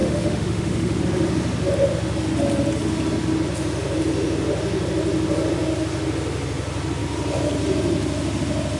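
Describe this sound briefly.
A steady low hum and rumble with a wavering murmur above it.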